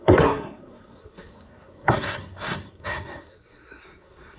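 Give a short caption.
Paint tins and bottles handled on a wooden workbench.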